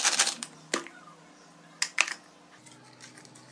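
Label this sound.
manual chopper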